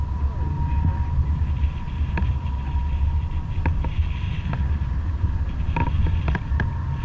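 Airflow buffeting the microphone of a camera flying with a paraglider pilot: a steady low rumble, over which a thin steady high tone runs and a handful of short sharp ticks fall in the second half.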